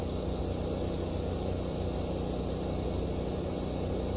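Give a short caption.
A steady low mechanical rumble and hum that holds level throughout, with no sudden events.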